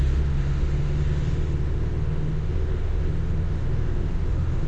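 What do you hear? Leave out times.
Heard from inside the cab of a Toyota Hilux pickup on the move: the engine runs steadily under a low rumble of tyre and road noise.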